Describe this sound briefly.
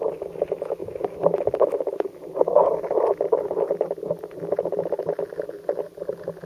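River current heard underwater through a submerged camera.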